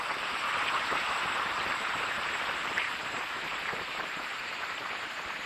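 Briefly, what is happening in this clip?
Musique concrète sound texture.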